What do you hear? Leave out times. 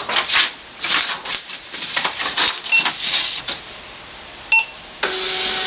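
Desktop printer running a job.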